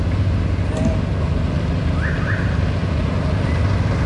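Steady low outdoor rumble, with a faint click about a second in and two short high chirps just after two seconds.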